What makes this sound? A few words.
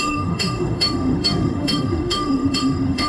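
crossing bell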